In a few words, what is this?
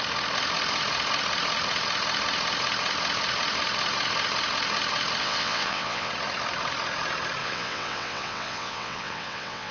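diesel engine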